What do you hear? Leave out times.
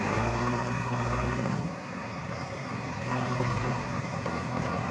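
JCB backhoe loader's diesel engine running while the front bucket works soil. It revs up under load a few times.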